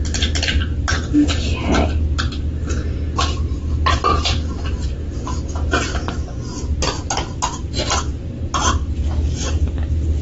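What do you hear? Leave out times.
Scattered light clicks and taps of plastic measuring cups and bowls being handled on a table while glue is poured, over a low steady hum.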